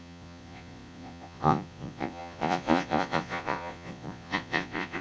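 Quick, irregular run of light taps and clicks from a small plastic toy figure being hopped along a tabletop as footsteps, starting about one and a half seconds in and stopping just before the end.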